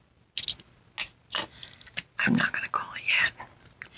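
A woman speaking quietly, partly in a whisper, in short broken phrases, the voice fuller and louder in the second half.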